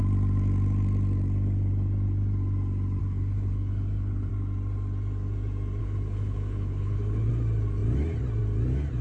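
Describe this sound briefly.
2007 Yamaha FZ1's inline-four engine, breathing through a Leo Vince carbon exhaust, idling steadily as it warms up after a cold start.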